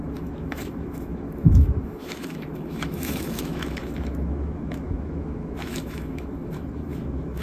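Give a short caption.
Wooden chopsticks lifting and turning shredded cabbage, onion and seaweed in a clear plastic salad tray: scattered short rustles and clicks of the vegetables and the plastic.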